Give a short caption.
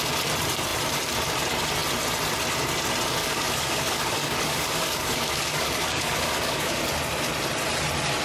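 Steady kitchen cooking noise: an even low hum under a broad hiss, from pots cooking on the stove, one of them with potatoes at the boil.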